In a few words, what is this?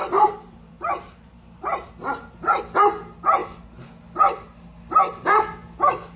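dog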